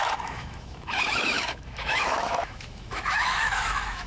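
Small electric motors of a toy RC stunt car whining as its big treaded tyres churn and scatter loose gravel, in about four bursts with short pauses between.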